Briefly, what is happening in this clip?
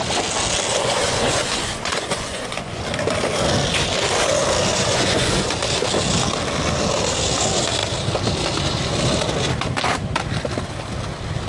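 Skateboard wheels rolling on smooth concrete, with sharp clacks of the board's tail pops and landings scattered throughout.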